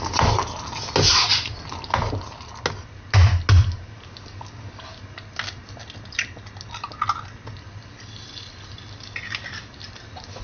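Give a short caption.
Kitchen work sounds: a metal pot and utensils knocking and clinking.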